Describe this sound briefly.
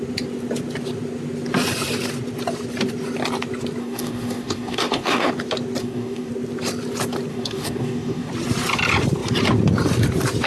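Wooden knocks, thuds and scrapes of plywood cabinet boxes being lifted and set onto wooden caster dollies, over a steady low hum.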